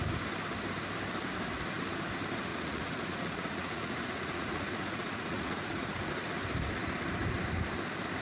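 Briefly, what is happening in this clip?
Steady background hiss with a few faint low bumps scattered through it.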